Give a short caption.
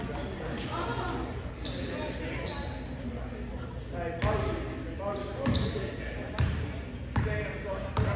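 A basketball bouncing on a hardwood gym floor with sneakers squeaking, during a game, amid indistinct voices of players and spectators, all echoing in the large gym.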